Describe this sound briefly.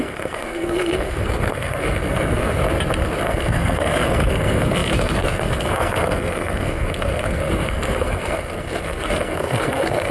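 Bicycle tyres rolling and crunching over loose gravel, with scattered clicks and knocks from the bike over the bumps and a steady low rumble of wind on the microphone.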